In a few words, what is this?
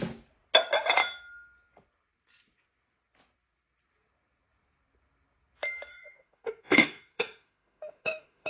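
packaging, glass jar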